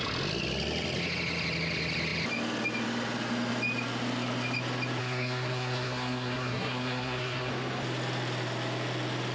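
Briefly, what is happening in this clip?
A few clicks.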